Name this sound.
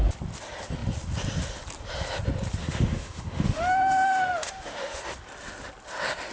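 human voice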